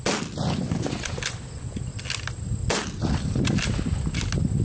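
Rifle firing two shots about two and a half seconds apart, with lighter clicks between the shots.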